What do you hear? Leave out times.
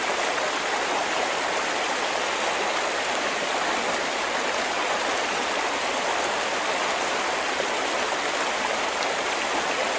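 Soft, steady rush of flowing water, like a stream, as an unbroken relaxation background.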